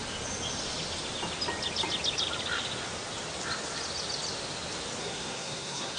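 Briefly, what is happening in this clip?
Small woodland stream running over rocks in a steady wash.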